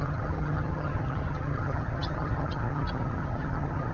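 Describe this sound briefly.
Steady rumble of highway traffic, with a few faint bird chirps over it.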